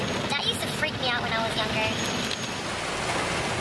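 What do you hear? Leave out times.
Automatic car wash heard from inside the car's cabin: water spray and spinning cloth brushes running loudly over the car.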